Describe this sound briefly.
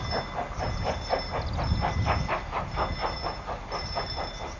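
Two-cylinder DR class 52 steam locomotive 52 8200-9 approaching while working hard, hauling a freight train on a load test run. Its exhaust chuffs are rapid and even.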